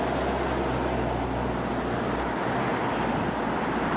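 Road traffic noise: cars driving along the street, a steady rushing sound with a low engine hum through the first half.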